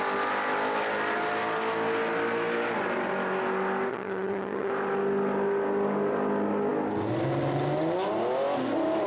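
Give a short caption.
Drag cars at full throttle.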